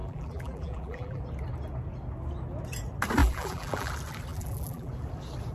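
A heavy fishing magnet hitting the lake water with one sharp splash about three seconds in, followed by about a second of spattering water. A steady low rumble runs underneath.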